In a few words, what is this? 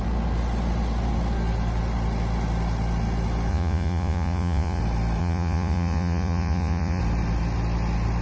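forklift engine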